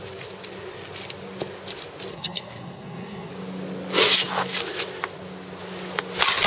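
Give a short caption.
Gedore Ochsenkopf OX 235 light forestry hatchet splitting firewood on a chopping block: scattered sharp knocks of the blade biting into wood and cracks of the wood splitting, with clatter of split pieces being handled between them.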